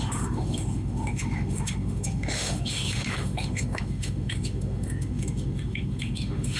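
A cat chewing soft durian flesh: a run of small wet clicks and smacks, with a louder click about six and a half seconds in. A steady low hum runs underneath.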